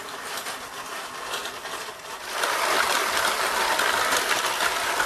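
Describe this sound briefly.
Small electric drive motors of a home-built RC tracked vehicle whirring as its tracks clatter and crunch over gravel.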